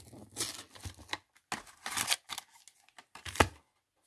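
Foil trading-card packs being taken out of a cardboard hobby box: wrappers crinkling and rustling in short bursts, with the cardboard handled. The loudest crackle comes about three and a half seconds in.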